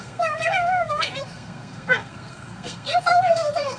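High-pitched wordless vocal sounds that slide up and down in pitch, in three drawn-out stretches, the last near the end.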